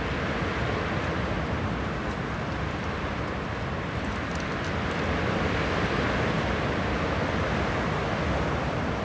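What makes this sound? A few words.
ambient noise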